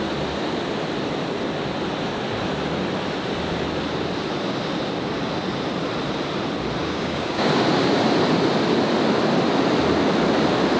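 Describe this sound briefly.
Ocean surf breaking and washing up a sandy beach.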